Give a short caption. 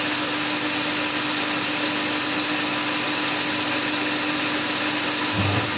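MAHO MH700C CNC milling machine running.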